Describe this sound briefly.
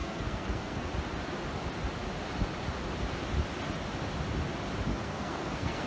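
Ocean surf breaking and washing up a sandy beach in a steady, continuous rush, with wind rumbling on the microphone.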